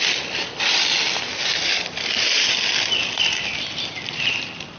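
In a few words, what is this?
rustling leaves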